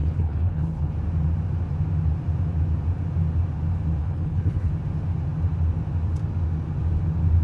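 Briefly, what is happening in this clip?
Steady low rumble of a car driving along a street, with no distinct events.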